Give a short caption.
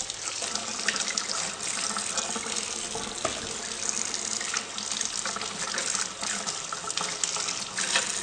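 Blue crabs being pulled apart by hand, with scattered sharp cracks and clicks of shell.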